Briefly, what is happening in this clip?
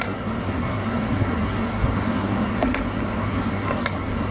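Computer mouse clicks over a steady electrical hum.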